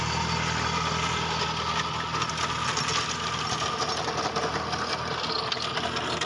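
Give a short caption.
Diesel engine of a 27 hp Kubota compact tractor running steadily under load, driving a 4-foot Kubota KRX 101 rotavator through weedy soil.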